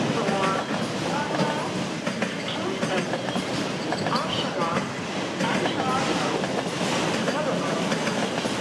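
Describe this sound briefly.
Freight train of autorack cars rolling past close by, a steady loud rumble of steel wheels on rail with clickety-clack over the rail joints.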